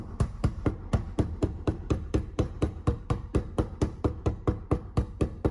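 Claw hammer tapping the lid of a metal paint can to seat it shut: a steady run of sharp strikes, about four a second.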